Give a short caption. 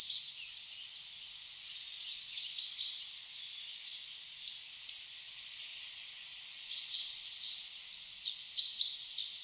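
Several songbirds calling in winter woodland.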